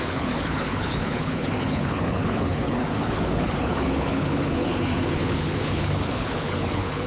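Double-decker bus engine running as the bus drives along a street, with steady road-traffic noise.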